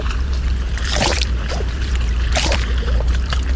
willow tree, Treptower park, Berlin, Germany - waves, wind through mourning willow tree
branches touching river Spree surface
Sonopoetic paths Berlin